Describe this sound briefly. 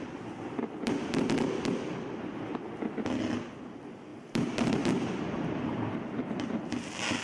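Hallmark Relentless 228-shot compound firework cake firing: a rapid, near-continuous string of shots and bursts.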